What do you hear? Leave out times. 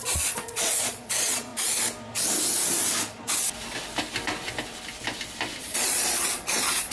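Aerosol degreaser hissing from a spray can onto a steel armour piece in a series of short bursts.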